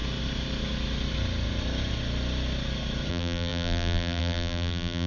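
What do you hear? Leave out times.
ATV engine running as the quad rides along, its pitch rising and falling as the throttle opens and closes.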